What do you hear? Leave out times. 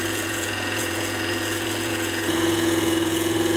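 Sieg C3 mini metal lathe running, its motor giving a steady hum while a cutting tool turns a block of hardwood round. A few light clicks of the block being set in the chuck come first.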